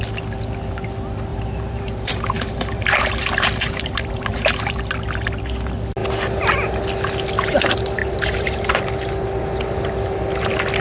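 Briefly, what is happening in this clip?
Muddy water sloshing and splashing in irregular, faint bursts as hands and a plastic basket scoop through a shallow pool of mud.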